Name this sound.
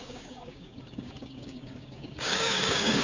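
electric drill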